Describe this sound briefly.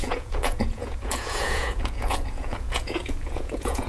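Close-miked eating: spicy instant noodles slurped in with chopsticks in several loud rushes, and a piece of grilled sausage bitten and chewed, with dense wet smacking and clicking of the mouth throughout.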